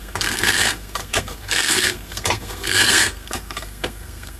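Small electric motor and gears of a PIKO DB118 N gauge model diesel locomotive whirring in three short bursts about a second apart, with sharp clicks in between, as power is applied on the test track after cleaning and oiling. The loco runs: the freed-up mechanism works.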